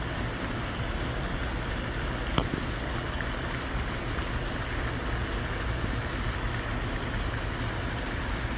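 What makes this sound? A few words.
ambient noise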